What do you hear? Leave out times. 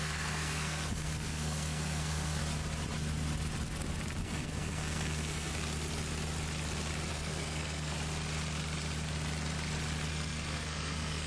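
The 28 HP Kubota diesel engine of an Alkota hot-water pressure washer running steadily under load, with the constant hiss of high-pressure water spraying onto paving stones.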